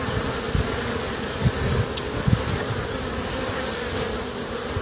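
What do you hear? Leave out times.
Honey bees buzzing around an open hive, a steady hum throughout.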